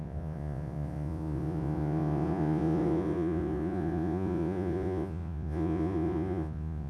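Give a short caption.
Opel Kadett C with a swapped-in C20XE 2.0-litre 16-valve four-cylinder engine, heard from inside the cabin, revving hard and rising in pitch.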